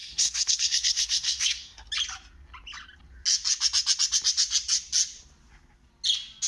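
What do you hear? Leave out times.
Small pet parrots calling: many short, sharp chirps and squawks.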